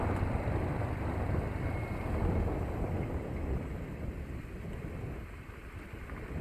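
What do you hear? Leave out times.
Motor scooter riding along a rough lane.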